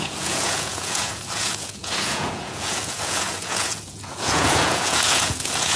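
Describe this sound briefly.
Bare hands scooping, squeezing and crumbling dry grainy charcoal on a hard floor, with the grit and powder pouring back down in a continuous gritty rustle.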